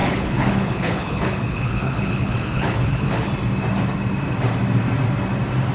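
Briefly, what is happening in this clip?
New York City Subway 2 train rolling slowly into a station: a steady low hum under the rumble of the cars.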